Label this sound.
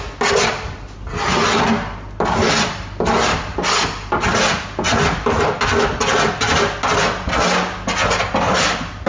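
paint scraper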